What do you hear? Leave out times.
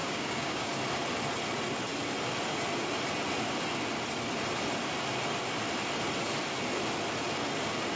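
Food-processing machinery running in a factory: loud, steady mechanical noise that changes abruptly several times.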